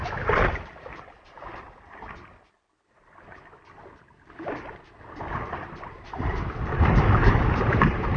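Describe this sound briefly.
Small waves washing against the shore rocks, coming in irregular surges.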